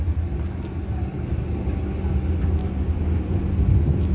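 Interior of an FGC series 115 electric multiple unit in motion: a steady low rumble with a constant hum underneath.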